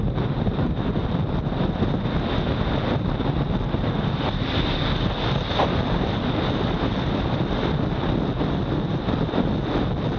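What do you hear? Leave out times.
Honda CBR250R's single-cylinder engine running steadily at high speed, under heavy wind rush on the microphone, with a thin high whine over it.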